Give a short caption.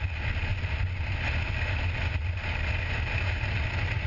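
A 1977 Corvette's V8 running steadily at cruising speed, a constant low rumble mixed with road and wind noise. It is heard from a camera mounted outside on the windshield, so wind on the microphone colours the sound.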